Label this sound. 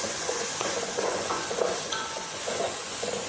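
frying food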